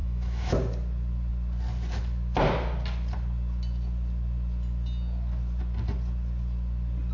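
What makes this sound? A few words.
cleaver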